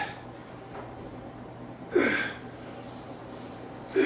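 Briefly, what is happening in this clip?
A man grunting and exhaling hard with the effort of each dumbbell lift.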